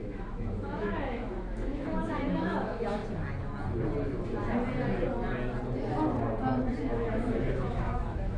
tamtamART.Taipei, Taipei City - openning
Exhibition Opening, Artists are introducing his own creations, Sony PCM D50 + Soundman OKM II